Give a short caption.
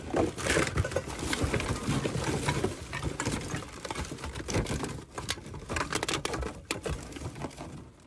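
Rummaging through a garbage bin.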